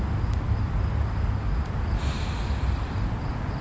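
A man's deep breath, heard as a short hiss about two seconds in, over the steady high-pitched drone of insects and a low wind rumble on the microphone.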